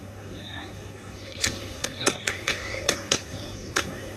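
A run of about eight sharp clicks or taps, irregularly spaced over two or three seconds, with faint bird chirps behind them.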